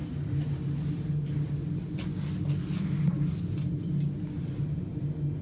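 Steady low hum and rumble of an elevator car running, with a few light ticks.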